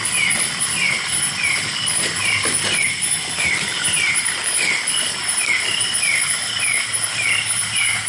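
Night-time tropical forest insect chorus: a steady high-pitched trill, with a short falling chirp repeating about twice a second and a few faint clicks.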